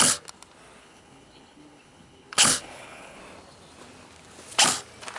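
ASG Scorpion EVO3 airsoft electric gun, stock internals with an upgraded spring, firing three single shots a little over two seconds apart, each a short sharp snap.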